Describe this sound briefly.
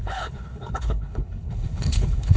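Low, steady engine and road rumble heard inside the cabin of a moving car.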